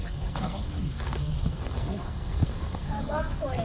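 Footsteps crunching on a wood-chip mulch path, a steady run of short steps, with people's voices talking indistinctly nearby, clearest near the end.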